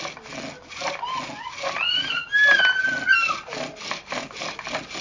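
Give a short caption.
Bow drill in use.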